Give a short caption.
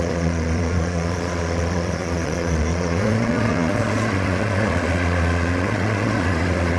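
Hydraulic excavator's diesel engine running under load.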